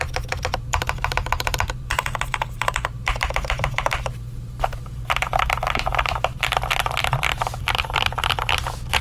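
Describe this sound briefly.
Typing on a Tecware Veil 87 tenkeyless mechanical keyboard with Cherry MX Hyperglide Black linear switches.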